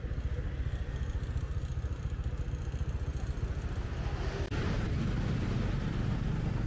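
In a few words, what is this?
road traffic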